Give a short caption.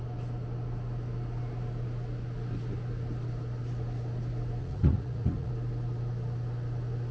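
Steady low hum in a small café room, with scattered clinks and knocks of a metal pour-over kettle and glassware being handled on the counter.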